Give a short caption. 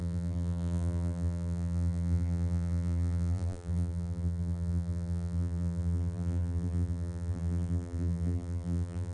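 2014 Indian Chief Vintage's Thunder Stroke 111 V-twin engine running steadily while the motorcycle cruises in traffic.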